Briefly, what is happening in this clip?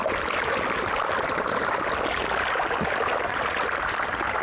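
Water gushing steadily from a motor pump's outlet pipe into a shallow earth channel, with splashing as hands scoop and rinse in the stream.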